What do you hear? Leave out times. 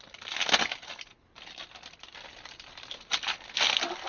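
Plastic shrink wrap crinkling and tearing as it is pulled off a new skateboard deck, in two long spells with a short lull between them.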